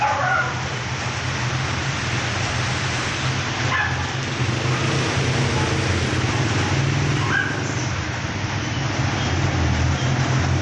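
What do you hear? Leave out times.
Traffic on a rain-wet road.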